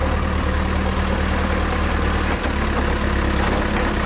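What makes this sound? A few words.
bulldozer engine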